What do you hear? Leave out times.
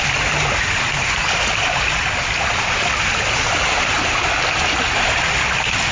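Shallow creek water flowing and rippling around waders, a steady rushing with no marked changes.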